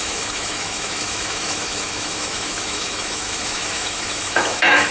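Minced-meat and onion filling frying in a stainless steel pan on a lit gas burner: a faint steady sizzle, with one sharp clack a little before the end.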